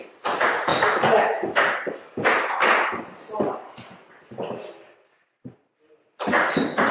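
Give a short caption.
Table tennis rallies: the ball clicks off the bats and bounces on the table in quick series, with short pauses between points.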